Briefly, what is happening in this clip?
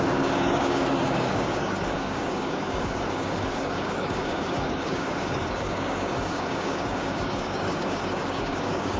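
Mercedes-Benz W123 280E's M110 straight-six engine idling steadily just after starting. It is being run for a few minutes to circulate the fresh oil after an oil and filter change.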